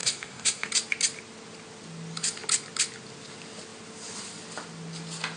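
Small pump spray bottle of ZAGG installation solution squirted in quick short bursts, about three a second, wetting the screen protector film: a run of five squirts, then three more about two seconds in.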